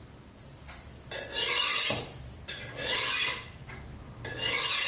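A large kitchen knife drawn slowly down a butcher's sharpening steel: three long strokes of steel sliding on steel, each about a second, that hone the blade's edge.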